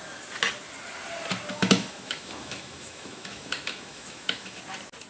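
Small clicks and taps of plastic parts being handled and fitted on a toy air gun's barrel, with a louder cluster of knocks about one and a half seconds in and a few lighter ticks later, where a screwdriver tip presses against the part.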